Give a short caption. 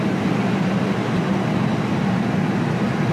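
Steady whooshing hum of air-conditioning and equipment-cooling fans in an Airbus A321 cockpit, with a faint steady whine running through it.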